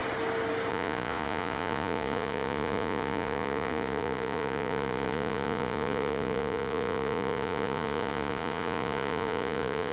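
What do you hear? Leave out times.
Heavy snow-clearing machinery running steadily: loader engines and a loader-mounted snowblower giving a constant mechanical drone with a steady hum, unchanging throughout.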